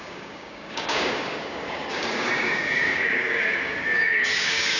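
R42 subway car standing at a station after its brakes squeal to a stop. A sharp knock about a second in as the side doors slide open, then a loud hiss starts suddenly about four and a half seconds in.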